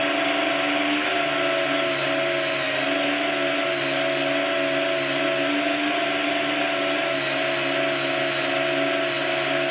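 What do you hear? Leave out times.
Power drill spinning a wire wheel brush at speed, its motor giving a steady whine whose pitch dips slightly now and then as the steel chuck of a 1930s IXION hand drill is pressed against the bristles to scrub off rust.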